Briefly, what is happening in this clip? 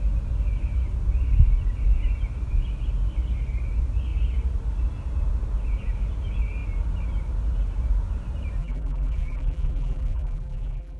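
Birds chirping irregularly over a steady low rumble.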